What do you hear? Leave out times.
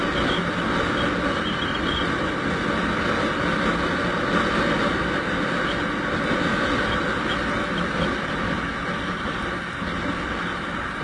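Yamaha NMAX 155 scooter running along a highway.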